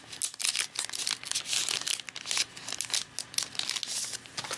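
Foil trading-card booster pack wrapper crinkling and crackling in quick bursts as it is handled and opened. It stops about four seconds in.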